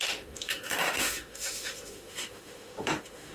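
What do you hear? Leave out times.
Scattered quiet clicks, taps and rustles of a dye tub and spoon being handled, about ten in all, over a faint steady hum.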